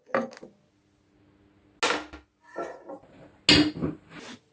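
Copper pipe clanking against a steel anvil as it is handled and laid in place: several irregular sharp metal knocks, some ringing briefly, the loudest near the end.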